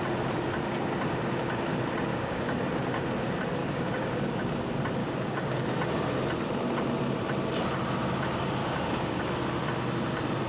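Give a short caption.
Semi truck's diesel engine running under way with road noise. The engine tone shifts in pitch a few times.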